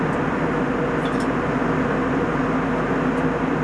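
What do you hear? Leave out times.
Steady cabin noise inside a Boeing 737-800 at altitude: an even rush of airflow and engine drone with a low, steady hum.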